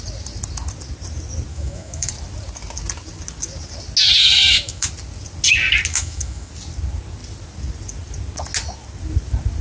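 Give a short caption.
Four short bursts of bird calls, with scattered sharp clicks as a southern yellow-billed hornbill pecks its bill into a plastic bottle feeder of seed.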